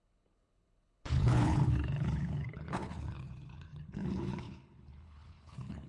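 A recorded lion's roar starting suddenly about half a second in: one long, loud roar followed by a few shorter roars that fade away.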